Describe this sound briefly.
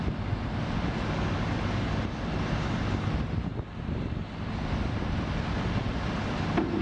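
Boat engine running steadily with a low drone, mixed with wind buffeting the microphone.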